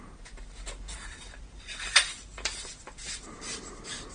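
Noctigon DM1.12 flashlight being screwed back together by hand: faint scraping of the threads and handling rubs, with a few small ticks and one sharper click about two seconds in.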